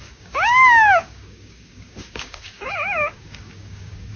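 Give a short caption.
Young kitten mewing.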